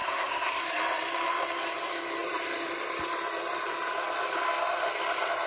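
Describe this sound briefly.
Small electric motor and gearing of an H0f narrow-gauge model locomotive running, a steady high whine with a gear buzz that wavers a little in pitch and level.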